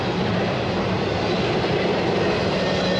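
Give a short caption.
Intermodal freight train's loaded well cars rolling past at trackside: a steady rumble and clatter of steel wheels on the rail.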